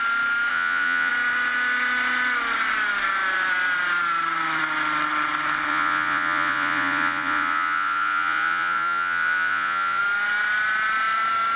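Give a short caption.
Onboard sound of a TaG racing kart's 125cc two-stroke engine at racing revs. Its pitch climbs and falls several times.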